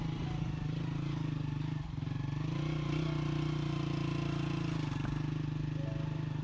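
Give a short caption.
A loud, steady engine drone that keeps an even pitch.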